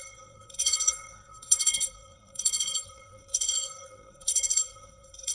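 EFACEC mechanical level-crossing bell ringing in short bursts of rapid strikes, about one burst a second: the warning that the crossing is active and a train is due.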